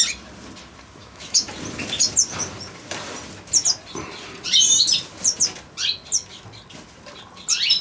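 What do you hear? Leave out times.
Small aviary finches, siskins among them, giving short bursts of quick, warbling twitters and chirps, about ten bursts spread across the stretch. Wing flutters and sharp clicks come between the calls.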